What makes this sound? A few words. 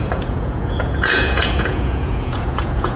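threaded rod and nut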